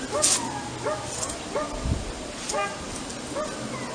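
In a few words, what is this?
dog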